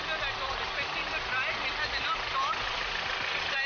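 Mahindra Scorpio's engine running at low speed as the SUV crawls up a steep dirt slope, under people's voices.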